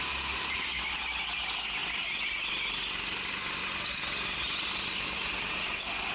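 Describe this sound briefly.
Rental go-kart engine running at speed, its note rising and falling as the kart brakes and accelerates through the corners, with tyres squealing on the smooth concrete track.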